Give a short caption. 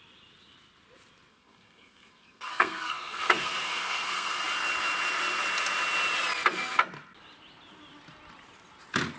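Corded electric drill driving screws into the wooden boards at the foot of a scaffold.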